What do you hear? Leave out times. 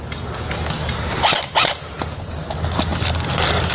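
Airsoft guns firing single shots.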